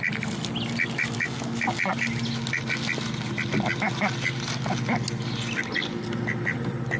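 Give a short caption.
Ducks quacking in short, quick calls, often two or three in a row, again and again while they feed, over a steady low hum.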